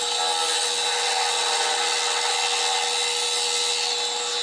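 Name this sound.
lathe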